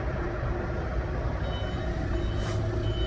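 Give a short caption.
A heavy vehicle's engine running steadily.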